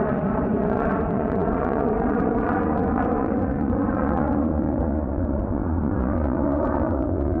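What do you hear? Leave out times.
A McDonnell Douglas MD-83's two Pratt & Whitney JT8D-219 low-bypass turbofans at takeoff power as the jet climbs out and passes overhead.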